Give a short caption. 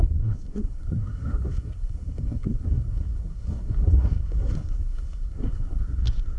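Wind rumbling on the microphone over water sloshing against a plastic fishing kayak's hull, with scattered small clicks and knocks from handling the fishing gear.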